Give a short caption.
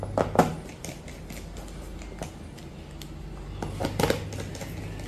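Sharp plastic clicks and knocks as the laptop's plastic bottom cover is pressed down by hand and snapped into place around its edges.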